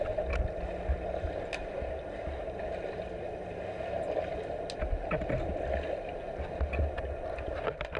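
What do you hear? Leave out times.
Pool water heard through an action camera's sealed underwater housing: a steady, muffled rush with irregular low thumps from swimmers moving nearby.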